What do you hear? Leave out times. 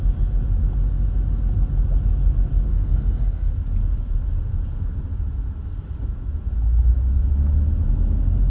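Car engine running with a steady low road rumble as the car drives slowly.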